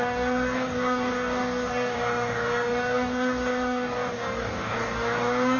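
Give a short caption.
Ferrari F40's twin-turbo V8 idling steadily with its engine cover open.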